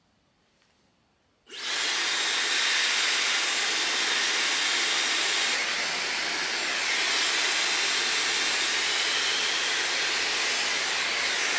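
Dyson Supersonic hair dryer switched on about a second in, after near silence, then blowing a steady, even rush of air.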